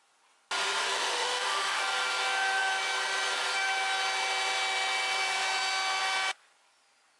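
Table-mounted router running and cutting a moulding profile along a wooden strip as it is fed past the bit: a steady machine whine over a hiss of cutting. It starts suddenly about half a second in and stops suddenly shortly before the end.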